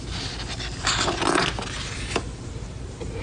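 A page of a picture book being turned by hand: a brief paper rustle about halfway through, followed by a small tap.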